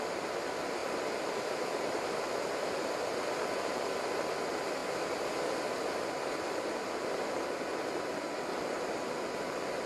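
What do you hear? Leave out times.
Onboard sound of a Delta Speed XS model delta wing in flight: steady rushing air over the camera with the motor and propeller holding a thin, even whine.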